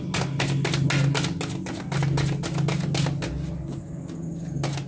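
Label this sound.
playing cards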